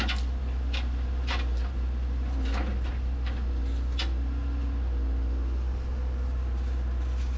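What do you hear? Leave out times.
Hyundai 140 excavator's diesel engine running steadily under load, heard from inside the cab.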